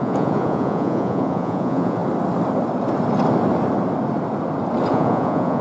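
Steady low rumble of outdoor background noise, with three faint ticks about half a second, three and a half seconds and five seconds in.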